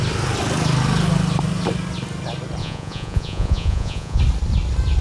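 Rural outdoor ambience: a high chirping call repeating steadily a few times a second, with a motorcycle engine passing in the first couple of seconds. Low rumbling thumps come in near the end.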